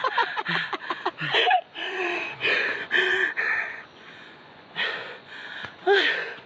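A man gasping and breathing hard in loud, breathy gasps, out of breath from a steep uphill climb.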